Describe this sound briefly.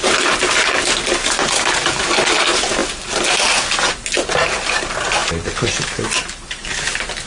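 Electric sewing machine stitching a folded tarp strap.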